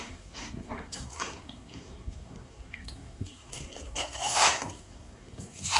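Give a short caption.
Crunching and chewing of an ice pop of frozen cider, still at a sherbet-like icy stage, in irregular crackly bites.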